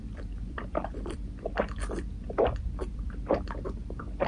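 Close-miked swallowing gulps as water is drunk from a plastic cup of ice water, a run of short, irregular mouth clicks and gulps about every half second, the loudest a little over halfway through.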